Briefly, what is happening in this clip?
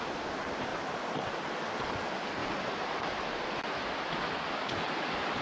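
Steady rush of flowing water, an even unbroken roar.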